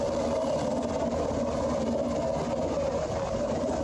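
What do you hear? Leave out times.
Black Hawk-type twin-turbine military helicopter running on the ground with its rotor turning: a loud, steady turbine-and-rotor noise that holds level throughout.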